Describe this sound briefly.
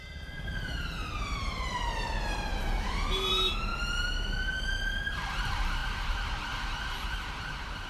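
An emergency-vehicle siren wailing.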